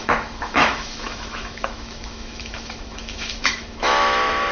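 A few light clicks of small Beyblade parts being set down on a tabletop, the loudest a little under a second in. Near the end a steady pitched hum with many overtones comes in.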